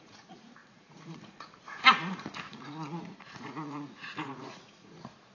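Two Labrador puppies play-fighting, giving a string of short pitched growls and yips, the loudest a sharp one about two seconds in.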